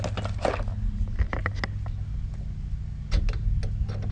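Small metal clicks and clinks as a steel shifter linkage and its bolt are handled and fitted onto a pit-bike engine's shift shaft, with one sharper knock about half a second in. A steady low hum sits underneath.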